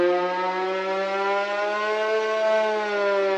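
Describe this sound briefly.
A single long note from a software string instrument in GarageBand, held steadily with its pitch wavering slightly.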